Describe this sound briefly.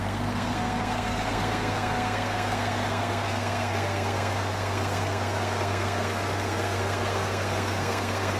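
Heavy construction machine's engine running steadily.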